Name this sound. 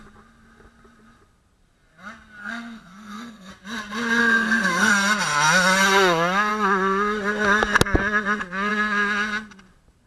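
dirt bike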